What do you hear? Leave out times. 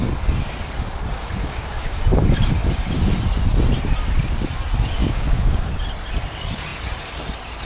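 Radio-controlled 4x4 short-course trucks racing over a dirt track, their motors and tyres giving a scattered high whirring that comes and goes as they pass.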